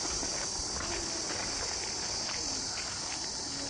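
Steady high-pitched chirring of insects in the surrounding grass and scrub, with faint footsteps on a dirt path.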